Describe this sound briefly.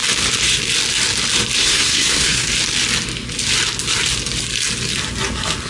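Thin disposable plastic gloves crinkling and rustling in irregular spurts as hands press and roll gimbap in dried seaweed.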